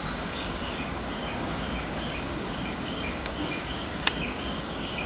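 A bird calling repeatedly in short high chirps, alternating between two pitches a few times a second, over a steady low rumble. There is a single sharp click a little before the end.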